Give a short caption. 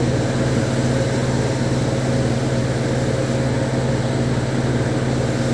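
Automatic carpet-washing machine running steadily.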